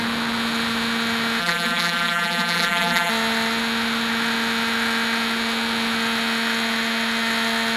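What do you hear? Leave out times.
Hobby King Bixler's electric motor and propeller, heard from the onboard camera, whining steadily over a hiss of wind.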